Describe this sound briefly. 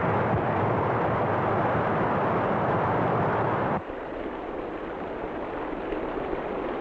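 A heavy torrent of foaming water rushing and churning as a loud, steady noise.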